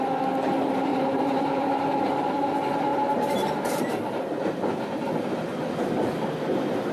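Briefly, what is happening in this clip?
Tosa Electric Railway 700-series streetcar with nose-suspended traction motors running.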